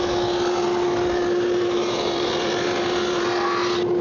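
Drum sander running with a steady hum while a frame-and-panel cabinet door passes under the sanding drum on the conveyor, giving a hissing sanding noise. The sanding noise cuts off about four seconds in as the door clears the drum, leaving the machine's hum.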